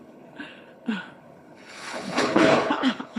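A woman laughing and chuckling in short vocal bursts, with a louder breathy burst about two seconds in.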